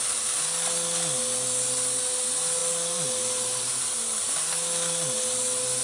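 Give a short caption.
Bissell AeroSwift vacuum cleaner running with a steady motor whine and rushing airflow hiss, crackling as it sucks up crunchy debris.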